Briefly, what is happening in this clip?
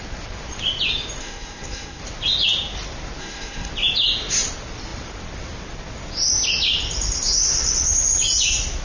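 Forest birds calling.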